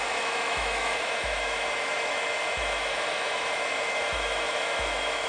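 Electric hot air gun running steadily: a constant rush of blown air with a steady high fan whine.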